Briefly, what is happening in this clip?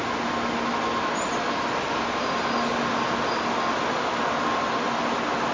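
N700 series Shinkansen train rolling slowly along the platform as it brakes to a stop, a steady rolling and running noise with a faint steady hum.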